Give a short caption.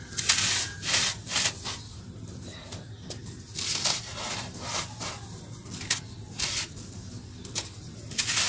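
Dry, gritty sand-cement chunks crushed and crumbled between the fingers: irregular crunching and crackling in clusters, with loose grit trickling and pouring from the hands.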